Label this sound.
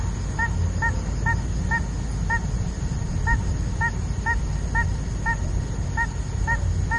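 animal call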